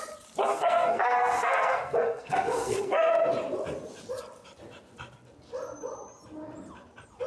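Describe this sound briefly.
A dog vocalising in bouts.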